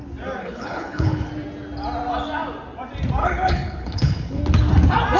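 Volleyball being served and played in a gym rally: sharp hand-on-ball hits echo in the hall among players' and spectators' shouts, with sneakers squeaking on the hardwood court near the end.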